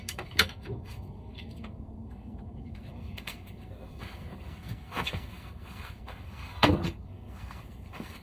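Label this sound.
power drill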